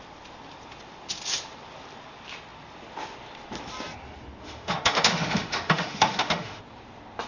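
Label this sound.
convection oven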